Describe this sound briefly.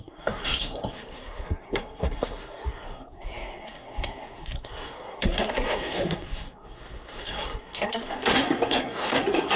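Scrap metal being handled: irregular clattering, clinks and knocks, with a few louder bangs scattered through and quieter stretches between.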